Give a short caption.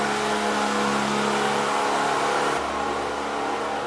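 Motor of a small work boat running steadily at an even pitch.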